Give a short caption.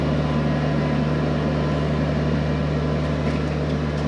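TYM T474 compact tractor's diesel engine running steadily under load while it drags a land plane through loose dirt, with the scrape of soil under the blades.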